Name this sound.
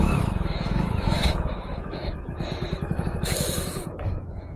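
motorcycle engine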